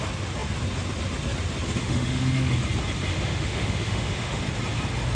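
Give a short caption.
Low, steady engine rumble of a slow-moving vehicle as a flower-covered parade float rolls past.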